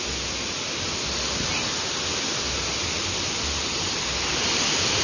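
Large waterfall pouring down a rock face into a rocky stream, a steady rush of falling water.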